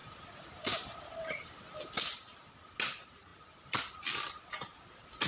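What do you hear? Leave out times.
A long-handled blade chopping at the base of a young oil palm.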